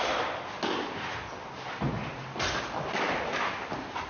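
Thumps and slaps from two fighters sparring with training knives, their lunging footwork and strikes landing. About half a dozen sharp hits, the loudest right at the start.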